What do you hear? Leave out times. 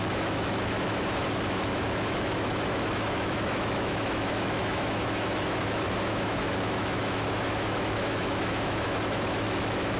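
Steady drone of a small propeller aircraft's engine at constant power, mixed with loud rushing airflow, unchanging throughout.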